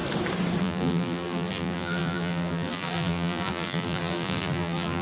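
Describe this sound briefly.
Outdoor treetop ambience: faint rustling and scattered soft clicks, with a few brief faint squeaks or chirps, over a steady low hum.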